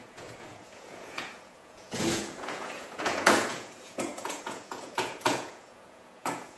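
A scattered series of light knocks and clatters, about eight in all, the loudest about three and a half seconds in: tools being handled on a plywood subfloor as a tape measure is set down and a pneumatic brad nailer and its air hose are moved into place against hardwood floorboards.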